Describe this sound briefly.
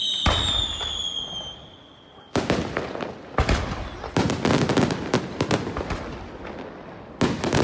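Daytime aerial fireworks bursting overhead.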